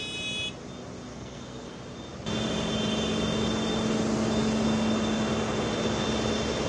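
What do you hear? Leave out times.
Vehicle horns held in long steady blasts over a rumble of engines.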